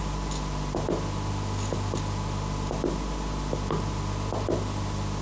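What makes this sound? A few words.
footsteps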